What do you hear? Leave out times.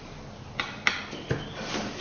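Metal hand tools and parts clinking and clattering at irregular intervals while a carburetor is unbolted from an ATV engine.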